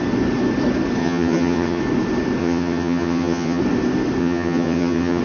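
Steady machine hum in the background, with a few faint clicks of plastic parts as a mass air flow sensor is fitted into the air filter housing and intake hose.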